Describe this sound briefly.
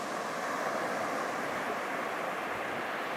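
Surf washing onto a sandy beach.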